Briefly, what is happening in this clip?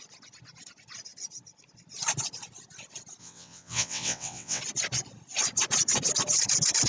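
Scratchy rubbing strokes of a stylus scrubbed back and forth across a drawing tablet, erasing handwritten annotations.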